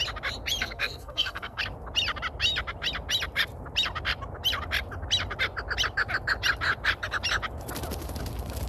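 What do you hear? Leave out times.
Chukar partridges calling.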